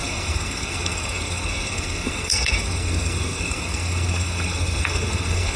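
Two sharp clicks in quick succession about two and a half seconds in, the press and release of a dog-training clicker, over a steady faint high-pitched tone in the background.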